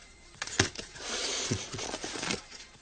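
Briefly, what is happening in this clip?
Plastic packaging crinkling and rustling as a small packet is handled and opened.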